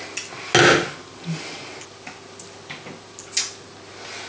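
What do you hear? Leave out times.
Gulping and slurping as red wine is drunk from a glass.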